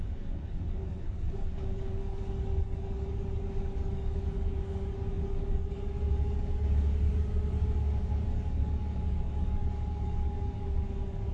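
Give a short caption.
Volvo B7RLE single-decker bus heard from inside the saloon: the diesel engine running under a low rumble, with a loud whine from its ZF automatic gearbox that rises and falls in pitch as the bus gains and eases off speed.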